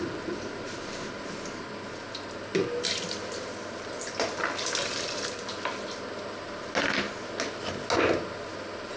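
A stainless-steel pot lid knocks with a short metallic ring, then chopped vegetables are tipped from a plastic tub into broth with splashing, and near the end two loud clatters of the tub or lid against the pot.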